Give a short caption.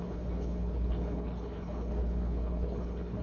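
Steady low room hum, with a few faint clicks of eating from a fork and mouth.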